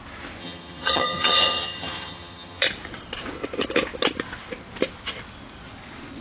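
A metal spoon clinking against a stainless steel tumbler while stirring coffee: two ringing clinks a little after a second in, then a few lighter taps and clicks.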